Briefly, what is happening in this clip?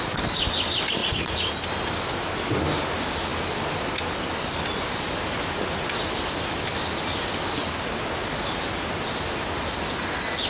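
Small birds chirping in quick high series, in two spells, over steady outdoor background noise.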